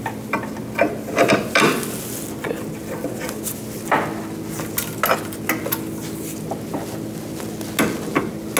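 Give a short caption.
Hand tools on a sway bar link's nut during replacement of the links: scattered clicks and metal clinks of a wrench and ratchet.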